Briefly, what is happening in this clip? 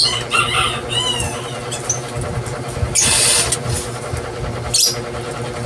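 Enamelled copper magnet wire being handled and pulled through the slots of an alternator stator during a hand rewind: scattered scrapes and clicks.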